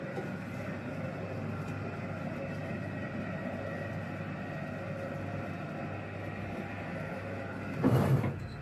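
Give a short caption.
Borewell drilling rig's motors running steadily with a hum, turning and pressing the drill pipe down into the bore.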